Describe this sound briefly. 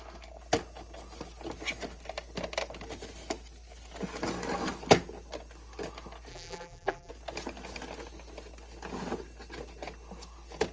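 Plastic outer case of a Keurig K-Supreme coffee maker being worked back onto the machine by hand: irregular plastic clicks, creaks and rubbing as its tabs are eased into place, with a few sharp snaps scattered through.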